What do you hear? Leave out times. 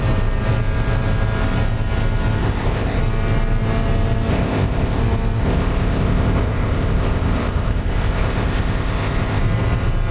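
Spec Miata (Mazda MX-5) four-cylinder engine at racing speed, heard from inside the stripped cockpit with road and wind noise.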